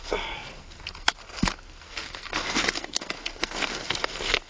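An old paper map being handled and unfolded: irregular crinkling and rustling of paper, with a few sharp crackles.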